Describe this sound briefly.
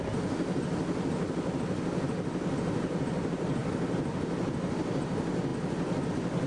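Werkspoor TM356, a 320-litre six-cylinder engine from 1935, running steadily and loudly.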